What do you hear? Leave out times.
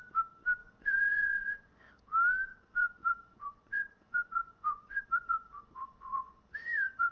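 A person whistling a tune: a single clear whistled line moving up and down in short notes and slides, with a few held notes.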